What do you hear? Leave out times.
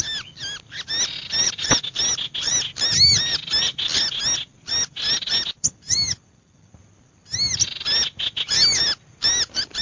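Bird-lure call track for small birds: common iora harsh chattering, olive-backed sunbird noisy calls and black-naped monarch distress ('pinched') calls layered into a dense, continuous chorus of high chirps and rattles.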